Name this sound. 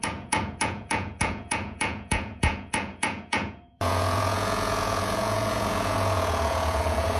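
hammer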